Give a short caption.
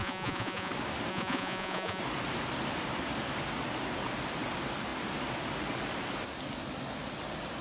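Rain-swollen stream water pouring over concrete weirs.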